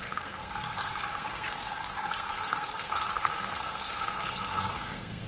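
Old gasoline pouring in a steady stream from a tipped-up plastic ATV fuel tank into a plastic drain pan, stopping near the end. The fuel is contaminated with water.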